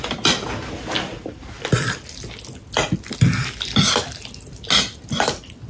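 Metal forks and spoons clinking and scraping against ceramic plates as food is served and picked up, in irregular short clicks with the loudest clink about four and a half seconds in.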